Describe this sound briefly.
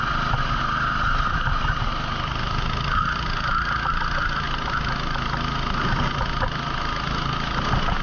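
Rental kart's 14 hp engine running steadily at low-to-moderate revs, with little change in pitch or loudness.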